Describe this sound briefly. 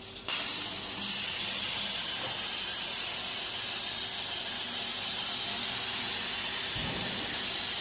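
Plasma torch of a CNC pipe cutting machine cutting a steel pipe.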